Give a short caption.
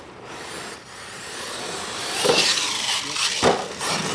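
Radio-controlled monster truck driving hard on a dirt track: tyres scrabbling and spraying dirt, broken by several sharp knocks from jumps and landings.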